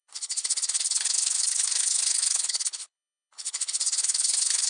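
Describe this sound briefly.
Rattlesnake buzzing its tail rattle.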